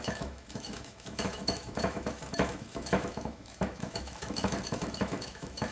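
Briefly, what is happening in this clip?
Wire whisk beating a thick cream cheese and mayonnaise mixture in a glass bowl, its wires tapping and scraping against the glass in quick, irregular clicks.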